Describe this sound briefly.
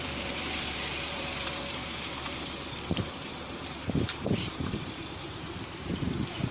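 Steady low mechanical hum with an even hiss, like an engine or machine running nearby.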